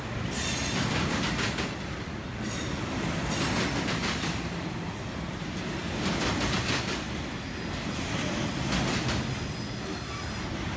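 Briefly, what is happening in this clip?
Union Pacific double-stack container train rolling past.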